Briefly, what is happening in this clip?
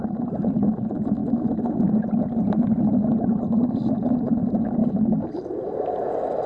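Underwater wet welding arc, heard through the water: a steady, loud buzzing and bubbling hiss as the electrode burns against the steel plate.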